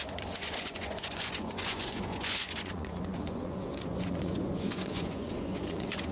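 Sheets of paper rustling and crackling as they are handled, over a steady low hum.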